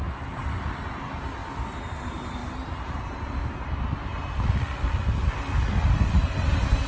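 Align T-Rex 550 electric RC helicopter flying overhead, its motor and rotor giving a faint steady whine over a noisy rush. The sound grows louder over the last few seconds as the helicopter comes closer, with a low rumbling beneath.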